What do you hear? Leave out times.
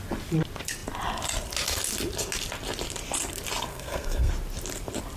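A person chewing and biting chicken masala and rice eaten by hand, close to the microphone, with many short sharp mouth clicks and smacks.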